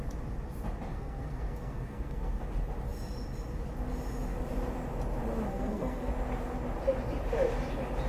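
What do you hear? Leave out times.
SEPTA Market-Frankford Line train running on its elevated track, heard from inside the car as a steady rumble of wheels on rail.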